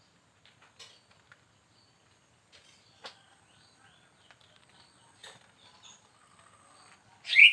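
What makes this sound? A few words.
songbird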